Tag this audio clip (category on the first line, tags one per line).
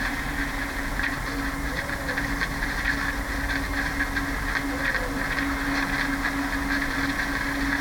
Soundscapes > Nature
sound-installation
artistic-intervention
raspberry-pi
Dendrophone
data-to-sound
nature
modified-soundscape
natural-soundscape
phenological-recording
soundscape
field-recording
alice-holt-forest
weather-data